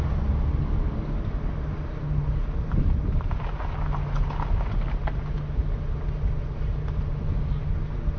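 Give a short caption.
Car driving: a steady low engine and road rumble with a constant hum.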